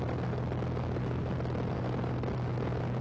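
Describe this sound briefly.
Piston engine of an L-19 Bird Dog tow plane, a six-cylinder air-cooled Continental, running steadily at high power, heard from inside the cabin.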